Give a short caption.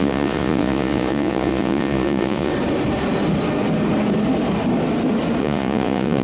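Meitetsu 6500 series electric train pulling out of an underground station.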